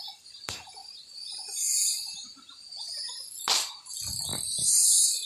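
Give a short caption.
Steady high-pitched trilling of insects, with a goat bleating faintly a few times. Several sharp clicks.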